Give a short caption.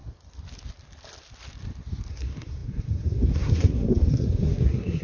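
Wind rumbling on the microphone in gusts that come and go, with a few faint short calls in the background.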